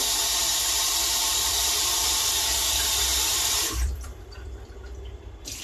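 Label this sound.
water tap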